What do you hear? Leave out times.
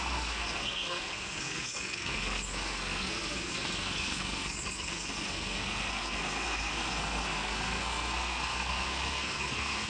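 Go-kart engine running hard with its tyres squealing on the indoor concrete track through the corners, heard onboard the kart as a steady, loud high-pitched squeal over the engine.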